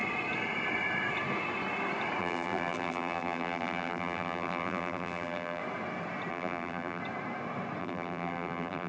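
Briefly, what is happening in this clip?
A tram passes close.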